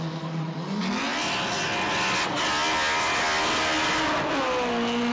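Drag-racing car's engine held at steady revs on the start line, then launching about half a second in with the engine note climbing hard. The pitch drops at a gear change near the end.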